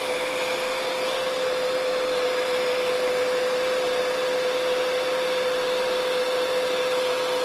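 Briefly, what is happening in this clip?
Heat gun on its high setting running.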